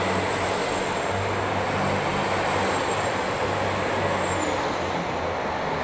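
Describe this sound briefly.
KiHa 261 series 0 diesel multiple unit pulling out of a station, its diesel engines working up through the notches with the rumble of wheels on rail.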